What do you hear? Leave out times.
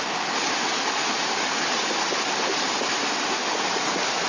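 Muddy floodwater rushing in a torrent down a swollen stream channel and over a road, a steady loud rush of water.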